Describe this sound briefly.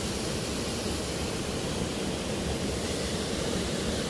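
A waterfall rushing steadily over rocks into a stream pool, a constant even noise of falling water.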